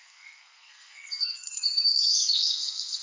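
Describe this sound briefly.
Songbirds singing in bouts of fast, high-pitched trills and chirps, with quieter stretches between.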